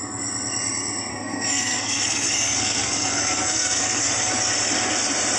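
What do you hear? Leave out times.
Pakistan Railways diesel locomotive hauling a container freight train past at close range, its engine running with a steady low drone.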